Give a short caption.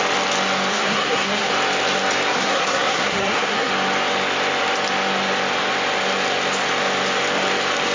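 Ground-meat kebabs on flat skewers sizzling over a charcoal grill, a steady hiss with a few light pops, over a constant mechanical hum.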